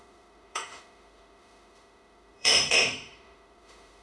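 A metal spoon knocks twice in quick succession against a stainless steel mixing bowl, about two and a half seconds in, and the metal rings briefly after each knock. Two fainter knocks of metal on the bowl come earlier.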